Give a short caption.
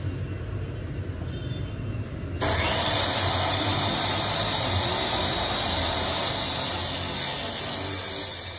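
Shindaiwa LA66 cut-off saw with a 180 mm carbide-tipped blade cutting through square steel tube. After a low motor rumble.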